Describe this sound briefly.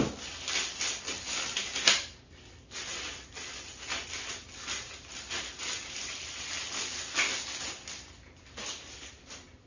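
Rustling and handling of packaging as a rifle scope is unboxed, with scattered light clicks and taps.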